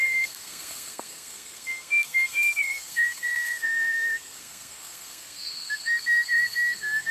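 A person whistling a tune: one clear whistled note stepping from pitch to pitch, in three short phrases with pauses between.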